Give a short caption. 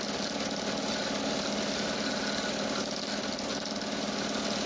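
Super 8 film projector running: a steady motor hum with a constant hiss above it.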